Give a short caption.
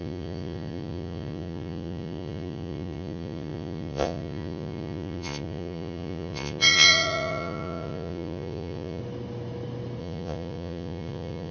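Steady jet airliner cabin noise while climbing after takeoff: a low hum of engines and airflow with a faint steady tone.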